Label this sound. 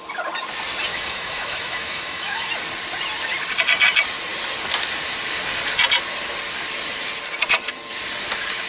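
circular saw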